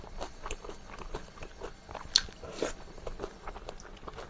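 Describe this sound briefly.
Close-miked eating of wide, chewy Chinese glass noodles.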